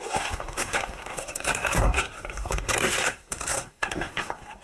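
Irregular rustling, clicks and a few sharper knocks as a charging bank and cables are handled and pulled from the pouch in the lid of a hard-shell drone carry case.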